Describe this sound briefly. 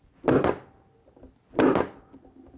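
Pneumatic narrow crown staple gun firing staples into wooden beehive frame parts held in an assembly jig.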